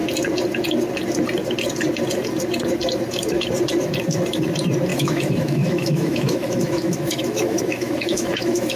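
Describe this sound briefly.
A domestic cat licking lickable paste treat from a squeeze tube.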